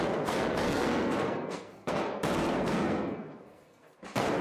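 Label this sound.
bangs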